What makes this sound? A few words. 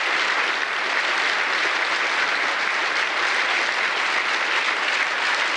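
applause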